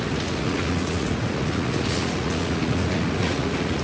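Steady hiss-like noise of a large hall with a low hum, with a few faint clicks.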